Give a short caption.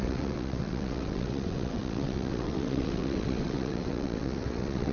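Wind buffeting the microphone in a steady low rumble, over the wash of small waves breaking on a sandy beach.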